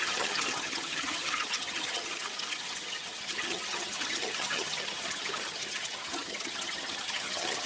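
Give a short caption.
Water rushing and splashing steadily in an ultrasonic tank, the circulating liquid spilling over the tank's notched overflow weir.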